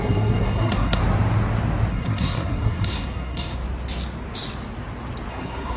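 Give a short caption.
Metal clicks and clinks of a socket wrench and loose bolts on an engine's cylinder head, over a steady low hum.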